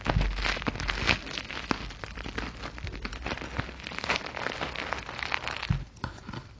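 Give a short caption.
Crisp coffee crust of a Papparoti/RotiBoy-style coffee bun crackling and crunching as hands squeeze and tear the bun open, with softer tearing of the bread inside.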